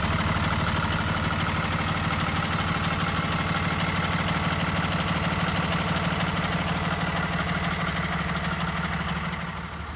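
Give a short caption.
PACCAR 6.7-litre six-cylinder diesel engine idling steadily with the hood open.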